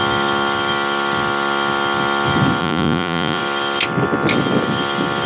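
Viking jump-pack tire compressor running with a steady, even hum as it airs up a tire. Two sharp clicks come about four seconds in.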